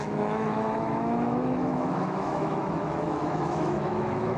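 Several historic racing cars' engines running hard together, their overlapping notes rising and falling in pitch as the cars accelerate along the circuit.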